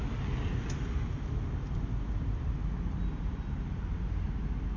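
Steady low rumbling outdoor noise, with no engine tone in it, and a single sharp click about a second in.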